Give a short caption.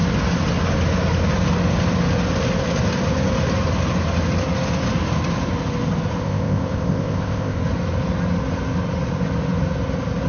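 Kubota DC-105X combine harvester running under load as it cuts and threshes lodged rice: a steady diesel engine and machinery drone.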